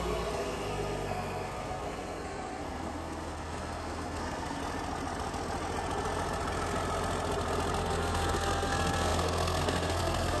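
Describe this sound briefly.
1982 Cummins NTC855 turbocharged inline-six diesel engine running on a test stand. Its speed swells and falls back several times as the throttle is worked by hand, with a high whine that climbs and dips along with it.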